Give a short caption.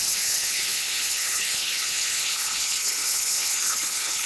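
Electric angle grinder cutting and grinding steel rebar, its motor note dipping and recovering as the disc bites.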